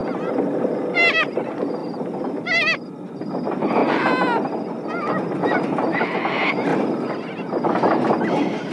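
An old windmill's iron-and-sheet-metal wheel turning in the wind, with a steady metallic rattle and clatter and high wavering squeals about every second and a half in the first half.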